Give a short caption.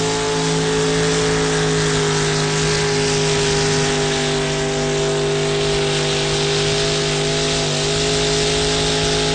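Mud-bog pickup truck's engine held at full throttle, one loud steady high-revving note as it churns through the deep mud pit.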